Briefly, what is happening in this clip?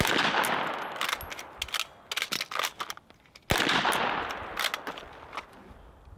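Rifle shots.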